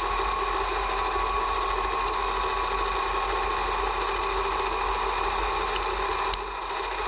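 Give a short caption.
1960s Swiss-made Lesto Scintilla lathe running steadily with a constant whine as it turns a high-tensile aluminium bar.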